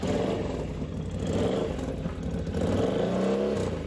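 ATV engine running just after starting, revved up and down with the throttle a few times; it runs well.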